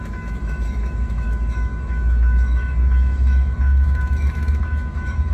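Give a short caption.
Diesel commuter train locomotive running.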